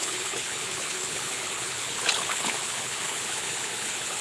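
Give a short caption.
Shallow stream water running steadily over a rocky bed.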